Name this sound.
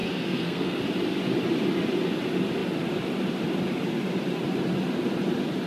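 car wash blower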